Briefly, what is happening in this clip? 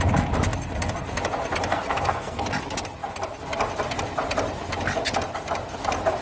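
Waterloo Boy hit-and-miss stationary gas engine running, making a rapid, irregular clatter of sharp clicks and knocks over a low rumble.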